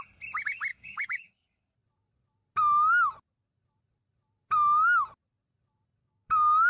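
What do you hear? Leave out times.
Asian koel calling.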